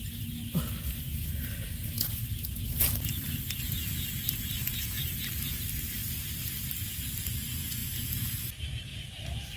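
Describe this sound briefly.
Frogs grilling on a wire rack over a charcoal fire: a steady sizzle with a few sharp crackles from the embers.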